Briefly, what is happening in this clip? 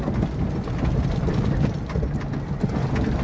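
Inside the cab of a 4x4 driving slowly over a rocky dirt trail: a steady low engine drone, with tyres crunching over gravel and stones and the cab rattling as the vehicle rocks.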